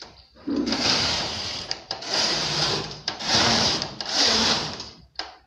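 Knitting machine carriage pushed back and forth across the needle bed, knitting rows: four sliding passes of about a second each, then a short one near the end.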